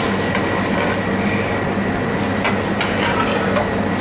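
Steady rushing kitchen noise with a low hum, and about four sharp clicks and scrapes of a metal spatula against a large steel pot of grated ash gourd cooking in milk.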